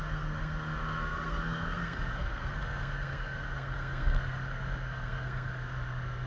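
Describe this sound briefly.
Yamaha FZ8N's 779 cc inline-four engine heard from a camera mounted on the fuel tank.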